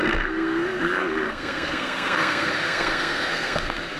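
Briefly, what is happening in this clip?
Yamaha YZ450F's single-cylinder four-stroke engine revving hard while the motocross bike is ridden on a dirt track.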